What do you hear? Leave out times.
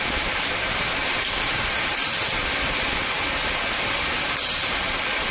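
TIG welding arc from an Everlast POWERTIG 255EXT, run at low amperage with the foot pedal only lightly pressed: a steady soft hiss.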